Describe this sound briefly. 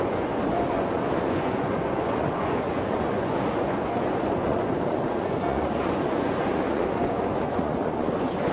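Choppy bay waves breaking and washing up a sandy beach in a steady wash of surf, with wind buffeting the microphone.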